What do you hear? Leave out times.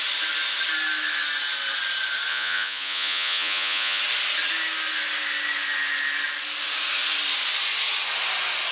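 Angle grinder with a cut-off disc cutting into a steel water pipe clamped in a vise, a loud, steady high hiss of the disc on metal.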